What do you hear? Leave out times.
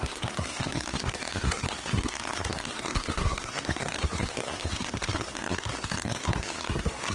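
Wind buffeting a phone microphone on a moving motorcycle.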